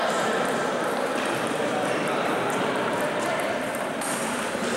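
Table tennis ball clicking in sharp, separate ticks off bats and the table, over a steady babble of many voices in the hall.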